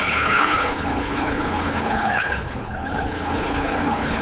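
Ford SVT F-150 Lightning pickup doing a burnout: its supercharged 5.4-liter V8 revs hard while the rear tires squeal. The revs dip sharply about two and a half seconds in, climb again, and ease off near the end.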